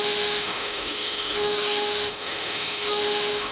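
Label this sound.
sandpaper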